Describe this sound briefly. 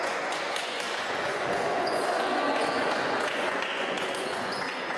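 Table tennis balls clicking off bats and tables in quick, irregular succession from several tables at once, over a steady hubbub of voices in a large hall.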